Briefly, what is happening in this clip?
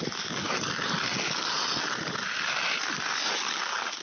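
Ice skate blades scraping and gliding over outdoor ice: a continuous gritty hiss.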